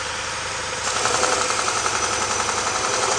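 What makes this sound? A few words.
belt grinder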